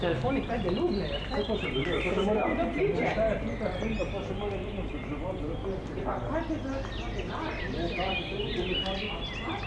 Maribor, Mariborski Otok - swimming bath
the bath is still closed at end of may, which means it's open for promenades. no water in the bassins, which adds a slight reverb to the whole place, at whitsunday afternoon.
(SD702, AT BP4025)